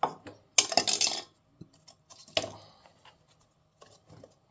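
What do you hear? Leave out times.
Steel parts of a cut-open oil filter clinking and clattering against each other and the wooden bench as they are handled and the cut lid is fitted back onto the can.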